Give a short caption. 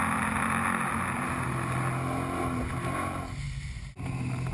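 Jet ski engine running at speed, with water rushing and spraying past the hull.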